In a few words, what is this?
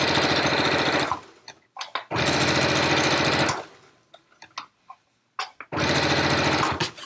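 sewing machine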